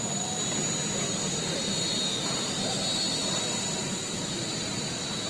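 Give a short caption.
Micro RC airplane's small electric motor and propeller whining steadily, a high thin tone that wavers slightly in pitch.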